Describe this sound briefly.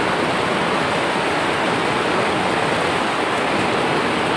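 Steady rain falling on leafy garden plants and paving, an even hiss that does not let up.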